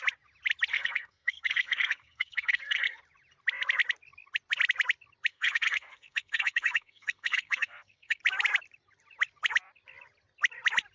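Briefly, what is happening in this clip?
Recorded quail calls: short, squawky bird calls repeated over and over in quick clusters with brief pauses between them.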